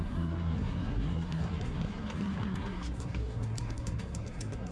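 Cats close to the microphone: a steady low rumble, joined a little past halfway by a run of small quick clicks.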